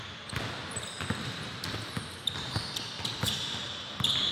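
Basketball game play: a ball bouncing and players' feet thudding on the court, with sharp, irregular knocks. Sneakers squeak in the second half, the loudest a long squeal near the end.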